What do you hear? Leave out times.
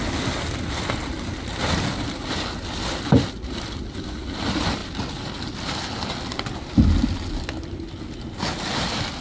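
Plastic bag and cloth rustling as patterned fabric is pulled out of a large plastic bag and handled, in soft stop-start bursts with a few light knocks.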